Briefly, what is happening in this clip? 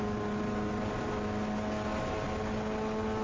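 Mazda RX-8's twin-rotor rotary engine running at racing revs, heard from inside the race car's cabin.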